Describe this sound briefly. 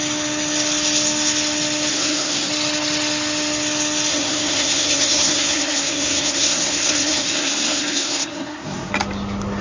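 Airbrush spraying sleeper grime enamel paint: a steady hiss of air and paint, over a low steady hum.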